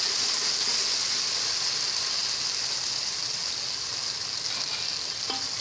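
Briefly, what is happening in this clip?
Chopped tomatoes and a crushed ginger, garlic and green-chilli paste frying in hot ghee in a metal pot.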